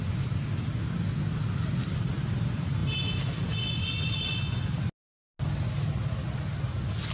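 Steady low rumble under a stretch of high-pitched squealing from a young monkey, about three seconds in, lasting about a second. The sound cuts out briefly just before five and a half seconds in.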